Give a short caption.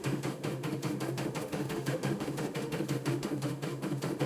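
Two short beeps from the control panel of a CNY E900 computerized embroidery machine.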